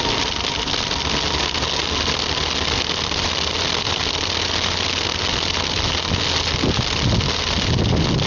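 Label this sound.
motorcycle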